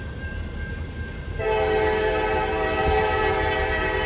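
CSX GP38-3 diesel locomotive's air horn sounding one long, steady blast, starting about one and a half seconds in, as the train approaches a grade crossing.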